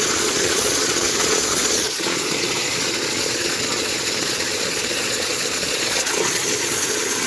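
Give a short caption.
Garden-hose spray nozzle jetting water hard into a plastic bucket, used as a high-pressure mixer to stir up sugar syrup for the bees: a steady rushing splash.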